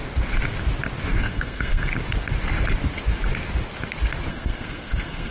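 Water sloshing and splashing around a wading angler's legs, with low wind rumble on the microphone and scattered short, sharp high ticks.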